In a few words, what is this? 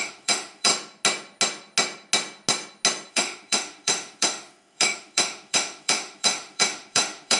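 hammer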